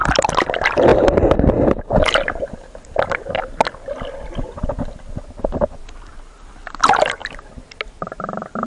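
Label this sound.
water splashing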